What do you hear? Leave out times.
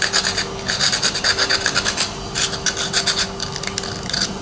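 Bead reamer twisted back and forth in the hole of an acrylic keychain: runs of quick scraping strokes with short pauses, as it clears vinyl and dried decoupage out of the hole.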